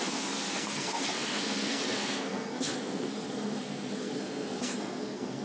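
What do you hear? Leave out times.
EPS foam cup moulding machine running.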